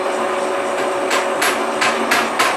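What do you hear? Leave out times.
TV-4 "Shkolnik" bench lathe running and turning a metal bar, a steady mechanical hum with faint steady tones. Several short clusters of sharp metallic clicks stand out over it.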